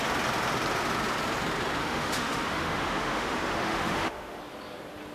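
Street traffic noise: a loud, steady rush of passing vehicles. About four seconds in it cuts off sharply to quieter street background.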